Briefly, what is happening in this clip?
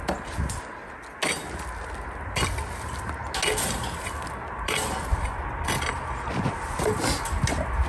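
A pickaxe chopping into frozen dirt.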